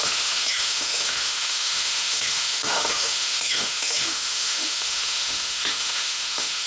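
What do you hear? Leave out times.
Sliced spiny gourd (kantola) and onions sizzling in oil in a metal kadhai, stirred with a metal spatula that scrapes and knocks against the pan.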